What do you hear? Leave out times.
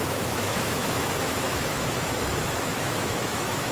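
Steady rushing of water: an even, unbroken hiss that holds at one level with no breaks or distinct events.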